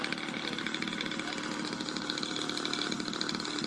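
Radio-controlled aerobatic model airplane's engine buzzing steadily as the plane flies its manoeuvres.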